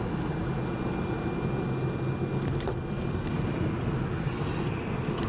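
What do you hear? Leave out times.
Steady engine and road rumble heard inside a car's cabin while driving, with two faint clicks.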